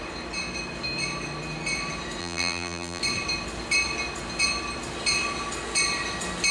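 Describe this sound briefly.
An Amtrak Pacific Surfliner train arriving with its cab car leading.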